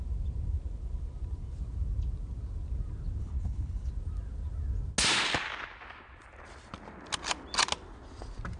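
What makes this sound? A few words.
rifle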